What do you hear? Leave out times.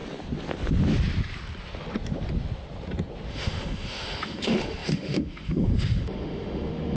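Wind rumbling on the microphone.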